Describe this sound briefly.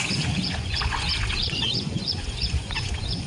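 Outdoor ambience: wind rumbling on the microphone.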